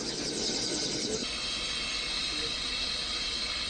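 Steady hiss over a low rumble from a vehicle coming to a stop. About one and a half seconds in, the rumble drops away and the hiss carries on.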